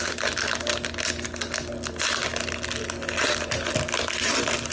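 Plastic wrapper of a trading-card pack crinkling in irregular crackles as it is worked open by hand, loudest about two seconds in and again near the end.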